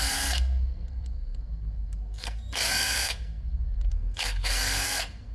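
Cordless screwdriver running in three short bursts, each spinning up and winding down, backing out the screws of a diaphragm carburetor's top cover, with small clicks between the bursts.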